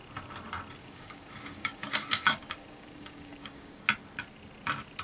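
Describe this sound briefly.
Steel slide assembly (operating rod) of a Ruger Mini-30 being rotated by hand into place on the receiver and bolt.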